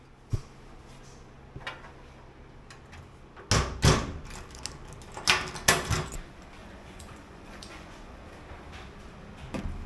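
A locker door shut with a clatter, then a key rattling and turning in the locker's lock. Near the end a lever door handle clicks.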